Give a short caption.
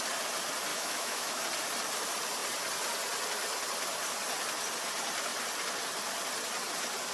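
Rice combine harvester running while cutting rice.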